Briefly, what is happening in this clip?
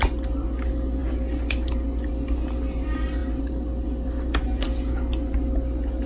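A hand squishing and turning raw flounder fillets in a wet egg-and-mayonnaise batter in a plastic bowl. There are scattered sharp clicks and taps.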